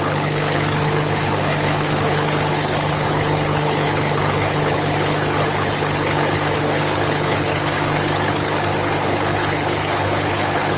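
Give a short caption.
Mighty Mite bandsaw mill running steadily, its engine driving the band blade through an old, partly rotten spruce cant to saw off a 2-inch slice.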